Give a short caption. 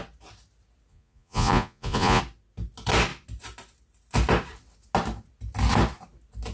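Kitchen knife rough-chopping an onion on a plastic cutting board: a string of irregular chops, some in quick pairs, with short pauses between.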